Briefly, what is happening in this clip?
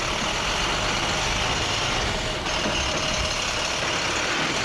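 Dump truck driving on a gravel road, its engine and tyres growing louder as it comes close and passes.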